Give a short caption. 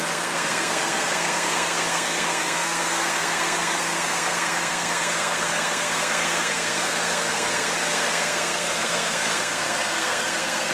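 Light aircraft's piston engine and propeller running steadily in cruise, heard inside the cockpit as an even drone mixed with airflow noise.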